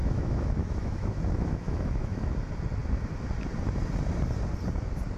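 Wind blowing across the microphone: a loud, low rumble that goes on unbroken.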